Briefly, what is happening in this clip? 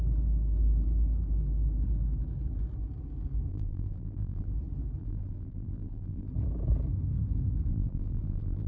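Car driving along town streets, heard from inside the cabin.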